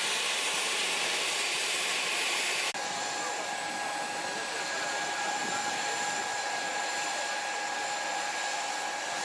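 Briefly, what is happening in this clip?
Embraer EMB-135 regional jet running on the ground.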